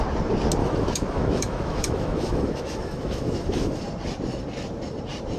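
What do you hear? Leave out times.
Hand-tool work on the saildrive leg and fouled hull of a hauled-out yacht.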